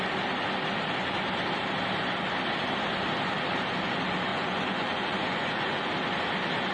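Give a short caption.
Steady, loud drone of running machinery in a ship's engine room, with a low hum through it.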